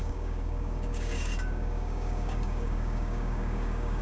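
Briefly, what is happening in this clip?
Motor grader's diesel engine running steadily under load while its moldboard scrapes through gravel, with a few sharp clicks of stones.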